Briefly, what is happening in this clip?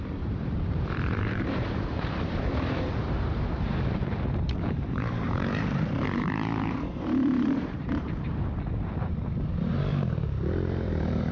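Dirt bike engine heard from a camera on the bike.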